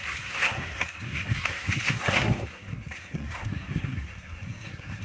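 Water sloshing and splashing in irregular bursts as people wade waist-deep and haul a fishing net through the river.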